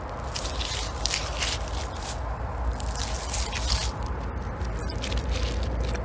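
Wet fizzing and squishing of foaming liquid in short, irregular hissy bursts, over a steady low wind rumble on the microphone.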